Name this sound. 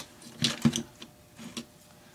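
toy crane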